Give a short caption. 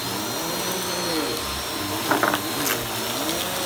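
Upright vacuum cleaner running over carpet, sucking up shredded tissue paper. The motor's pitch wavers up and down as the paper is drawn in, with a few sharp clicks from debris going up the machine.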